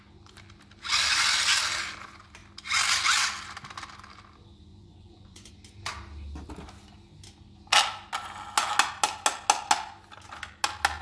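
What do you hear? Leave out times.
Plastic toy trains handled in a cardboard box.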